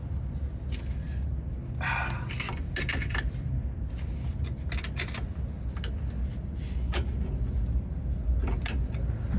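Scattered light metal clicks and taps, with a brief scrape about two seconds in and a louder knock near the end: a brake part being pried and worked into line by hand.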